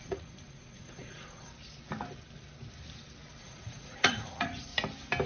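Wooden spoon stirring onion and garlic frying in bacon grease in an enamel pot, over a low sizzle. Near the start and again from about three and a half seconds in, the spoon knocks against the pot in quick taps.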